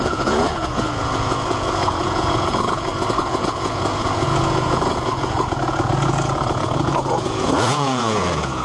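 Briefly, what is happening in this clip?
Honda CR250R's single-cylinder two-stroke engine being ridden hard, the revs rising and falling with throttle and gear changes.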